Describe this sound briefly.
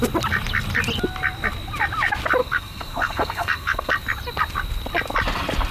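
A flock of domestic poultry (turkeys, chickens and ducks) calling in quick runs of short clucks and yelps while feeding on dead flies scattered on the ground.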